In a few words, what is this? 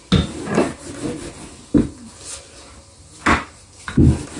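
rolling pin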